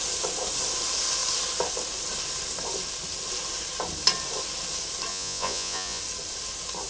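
Chopped white onion sautéing in butter in a pot: a steady high sizzle, stirred with a wooden spoon that gives scattered light scrapes and taps against the pot. One sharper tap comes about halfway through.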